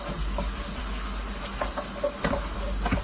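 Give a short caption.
Diced chicken breast sizzling in hot oil in a pot as a wooden spoon stirs it, with scattered clicks and knocks from the spoon. The meat is browning in the oil.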